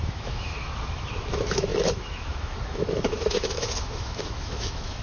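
Tigon licking and gnawing at a bone: bursts of wet smacks and sharp clicks, one about two seconds in and a longer one about three seconds in.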